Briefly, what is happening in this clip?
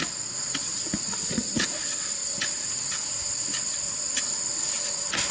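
Steady high-pitched chorus of insects.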